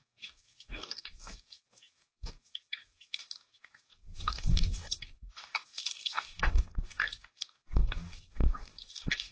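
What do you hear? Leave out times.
Slime being squished and stretched by hand close to the microphone.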